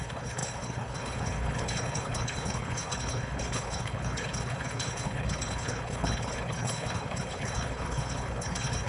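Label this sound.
lathe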